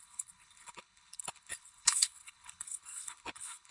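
Sheet of paper being creased by hand: fingers rubbing along a fold, giving a series of short, dry, faint scrapes, the loudest about two seconds in.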